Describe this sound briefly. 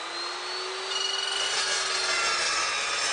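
Evolution S355 14-inch cold-cut metal saw motor spinning up to a steady whine.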